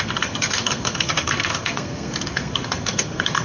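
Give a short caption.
Computer keyboard being typed on, faint keystrokes in quick runs broken by short pauses.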